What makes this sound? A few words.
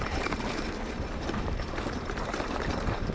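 wind noise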